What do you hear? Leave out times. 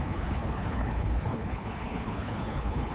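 Steady low rumble of city street noise, traffic mixed with wind buffeting the microphone, with no distinct event standing out.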